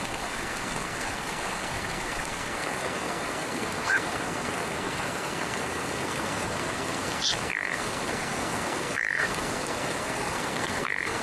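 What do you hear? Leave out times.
Wild animal calls.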